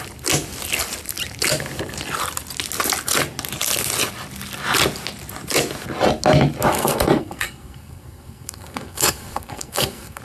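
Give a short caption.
Glossy slime squished, poked and stretched by hand, making a run of irregular wet clicks and pops, with two short quieter pauses.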